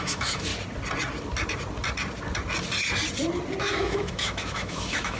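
Pen scratching on paper in many quick short strokes as someone writes, quietly.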